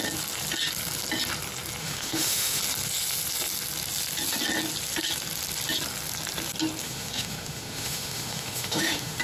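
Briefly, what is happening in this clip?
Sliced onions, chillies and spices sizzling in hot oil in a clay pot while being sautéed. A perforated steel spatula stirs them, with irregular scrapes and knocks against the pot.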